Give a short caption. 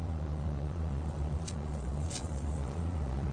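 Steady low rumble of a vehicle's engine and tyre noise heard inside the cabin while driving at highway speed.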